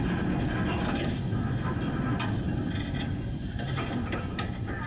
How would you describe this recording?
a fence in the wind as heard through contact microphone